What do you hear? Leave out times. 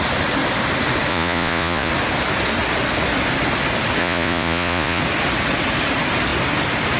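Steady rush of whitewater: a mountain creek cascading over granite boulders.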